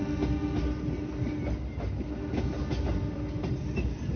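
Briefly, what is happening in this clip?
Passenger train coaches rolling across a concrete rail bridge, wheels clattering over the rail joints.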